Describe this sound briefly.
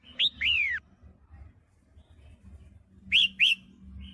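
Red-whiskered bulbul calling.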